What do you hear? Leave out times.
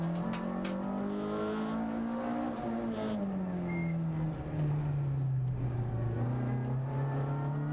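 Renault Clio II RS's two-litre four-cylinder engine at full race effort, heard from inside the cabin.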